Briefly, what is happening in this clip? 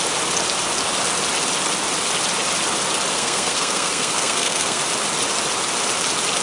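Steady rain falling on a vehicle's windshield, heard from inside the cab.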